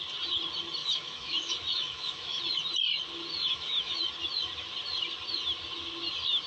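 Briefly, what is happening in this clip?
A large flock of chicken chicks peeping without a break: a dense chorus of short, high cheeps that slide downward in pitch.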